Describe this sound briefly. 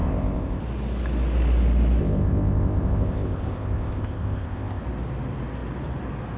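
Outdoor traffic ambience by the water: a motor vehicle passes.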